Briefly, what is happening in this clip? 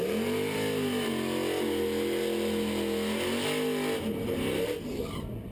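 2012 Camaro SS's 6.2-litre V8 running at a low rumble.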